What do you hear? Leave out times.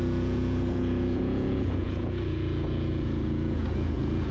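Can-Am Outlander 850 XT ATV's V-twin engine running under way.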